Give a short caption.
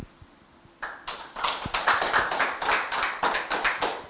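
Audience applauding.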